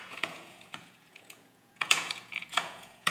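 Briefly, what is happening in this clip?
A plastic spoon stirring puffed rice and peanuts in a glass bowl: irregular taps and scrapes of the spoon against the glass, about half a dozen sharp knocks spread through the stirring.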